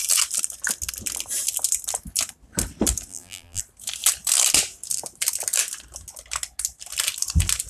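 Foil wrapper of a Pokémon Trick or Trade booster pack being torn open and crinkled by hand: irregular crackling and tearing, loudest about halfway through.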